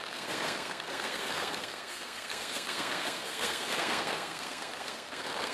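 Plastic carrier bag and foil crisp packets crinkling and rustling as a bagful of crisps is tipped out onto a table, a dense, loud crackle throughout.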